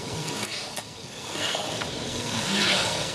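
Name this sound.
towel wiping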